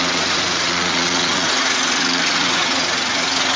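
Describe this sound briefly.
Poulan Pro 21-inch gas push lawn mower running at full throttle while cutting grass.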